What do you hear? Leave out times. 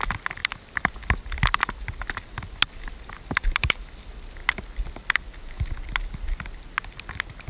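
Raindrops striking the camera's waterproof housing in a storm.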